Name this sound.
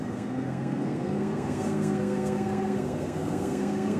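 bus engine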